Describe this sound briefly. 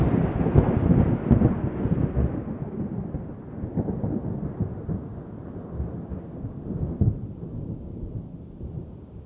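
Thunder.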